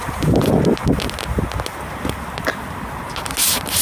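Handling noise from a hand-held recording: scattered light clicks and taps, a short rustle about half a second in, and a brief hiss near the end.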